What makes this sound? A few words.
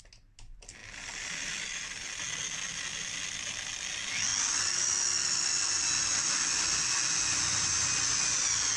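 power tool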